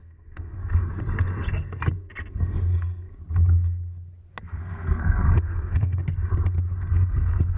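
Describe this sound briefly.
Off-road motorcycle engine running steadily while riding a dirt trail.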